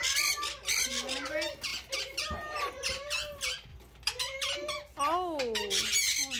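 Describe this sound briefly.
Pet parrots squawking harshly again and again, with lower warbling, swooping calls between them.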